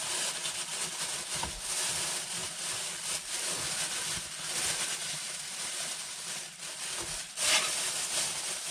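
Thin black plastic bin liner bag crinkling and rustling as it is pushed and tucked under the centre console by hand, with a louder burst of rustling about seven and a half seconds in.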